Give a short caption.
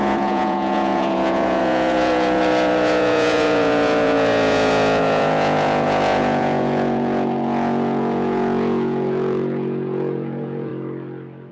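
Supercharged V8 engine of a land-speed racing car under hard acceleration. The engine note climbs slowly in pitch and grows louder through the run.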